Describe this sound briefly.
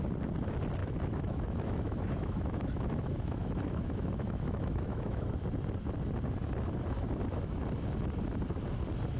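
Loud, even rumble of wind on the microphone of a motorcycle riding at speed, with the engine mixed in underneath.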